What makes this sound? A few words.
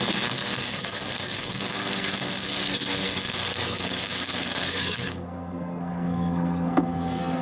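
welder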